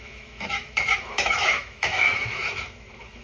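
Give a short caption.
A cooking utensil scraping and knocking against a pot as ground beef is stirred on the stove. The strokes come in quick, irregular runs: a few early on.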